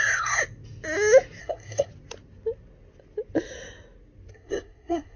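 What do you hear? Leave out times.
A baby crying.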